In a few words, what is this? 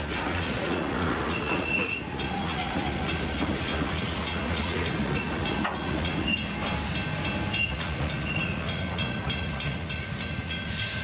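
freight train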